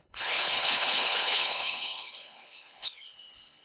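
Cordless drill winding a Boss 370 caravan stabiliser leg's screw mechanism: a click, then the drill runs loud and steady for about a second and a half before easing off and fading. Its battery is losing a bit of charge.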